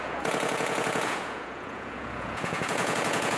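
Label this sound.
machine gun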